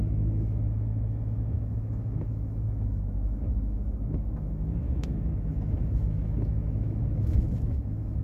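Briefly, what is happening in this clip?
Ford Ranger Wildtrak pickup driving.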